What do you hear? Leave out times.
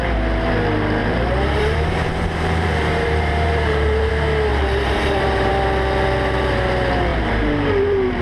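Caterpillar 299D XHP compact track loader's diesel engine running under the operator's control.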